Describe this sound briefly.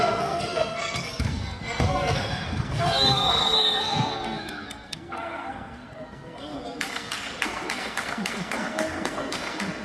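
Youth basketball game in a gym: a basketball being dribbled and bounced on the hardwood floor, with players and coaches shouting, all echoing in the hall.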